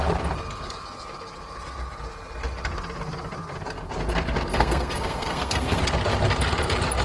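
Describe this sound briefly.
Lego Powered Up train motors running as the trains travel along plastic track: a steady motor whine with rapid clicking and rattling from the wheels.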